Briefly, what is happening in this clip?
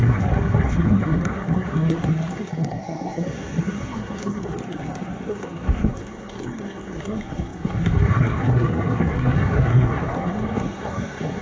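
Scuba diver breathing through a regulator underwater.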